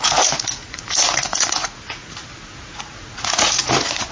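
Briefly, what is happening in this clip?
Hands handling and opening a corrugated cardboard mailer box: scratching, tapping and sliding on the cardboard, with stretches of tearing and crinkling as the box is pulled open. The sounds come in irregular bursts with a few short pauses.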